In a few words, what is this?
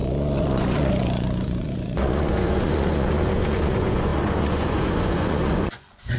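go-kart engine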